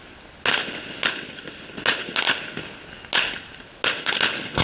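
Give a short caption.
Aerial fireworks display: shells bursting with sharp bangs.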